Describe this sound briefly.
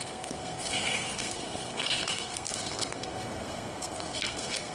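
Handling of a paper warranty booklet and watch packaging: scattered small clicks and brief paper rustles.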